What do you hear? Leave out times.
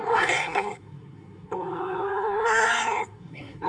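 Domestic cat meowing.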